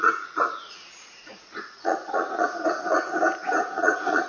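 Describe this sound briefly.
Howler monkey calling.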